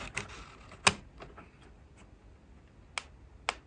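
Plastic clicks and knocks from a handheld computer's case being handled as its slide-out keyboard is pushed open: a cluster of clicks with light rustling in the first second, the loudest about a second in, then two sharp clicks half a second apart near the end.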